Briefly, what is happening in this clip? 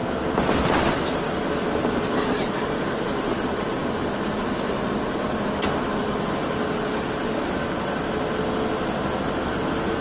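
Inside a moving Volvo B10BLE single-decker bus: the engine and drivetrain run steadily with a faint whine and cabin rattle.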